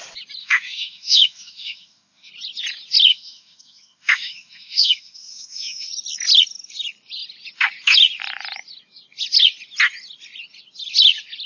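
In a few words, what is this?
bird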